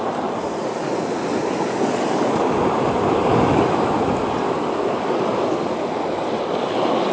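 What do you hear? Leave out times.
Water rushing and splashing along the hull of a sailboat under way, mixed with wind.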